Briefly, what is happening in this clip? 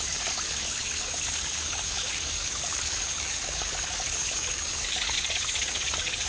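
Waterfall: a steady rush of water falling over rock, even and unchanging, with a thin steady high tone running underneath.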